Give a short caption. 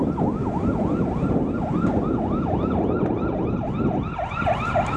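Emergency vehicle siren in a fast yelp.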